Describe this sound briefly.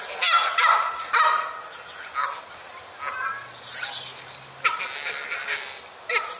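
Geese honking in bouts of rapid, repeated honks.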